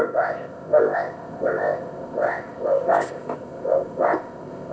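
A dog barking over and over, the barks often coming in quick pairs, about a dozen in all.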